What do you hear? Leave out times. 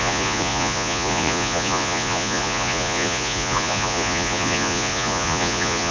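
Stream water running steadily, an even rushing with no breaks.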